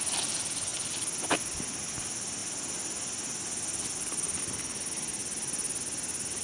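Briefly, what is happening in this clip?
Steady high-pitched insect chorus, like crickets or cicadas, with a few light clicks and rustles of handling.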